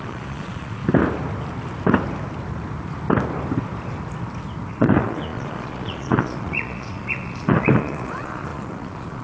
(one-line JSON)
{"title": "Habneeme Beach, fireworks and swans", "date": "2010-05-17 22:22:00", "description": "evening sounds at Habneeme beach near Tallinn", "latitude": "59.51", "longitude": "24.81", "altitude": "7", "timezone": "Europe/Tallinn"}